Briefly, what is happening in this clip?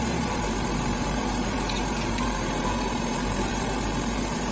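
Steady hum and rush of a kitchen with gas stove burners running under the pots, with a few faint clinks of a metal strainer against the pot.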